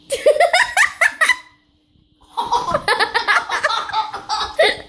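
A man and boys laughing, in two stretches with a break of about a second between them.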